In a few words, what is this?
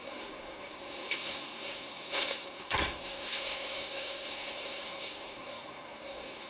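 plastic bag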